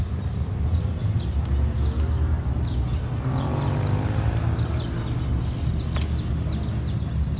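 Low, steady rumble of car engines running slowly, swelling about three and a half seconds in. Many short high chirps sound over it, thickest in the second half.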